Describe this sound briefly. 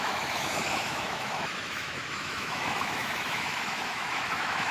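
Steady highway traffic noise, mostly tyre roar, swelling a little now and then as vehicles pass.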